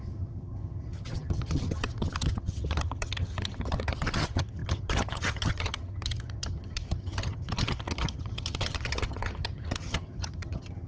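Small kraft-paper earplug sachet being torn open and crinkled in the hands: dense paper crackling and rustling that starts about a second in and dies away near the end, loudest around the middle.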